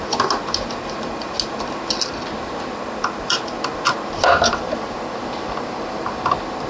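Scattered small clicks and ticks of a screwdriver turning out the screws that fix the power supply inside a beam moving-head light, the sharpest click about four and a half seconds in.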